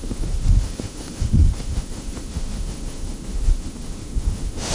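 Irregular low thumps and soft rustling close to a body-worn microphone, from the angler shifting and his clothing moving, with a brief rushing hiss near the end.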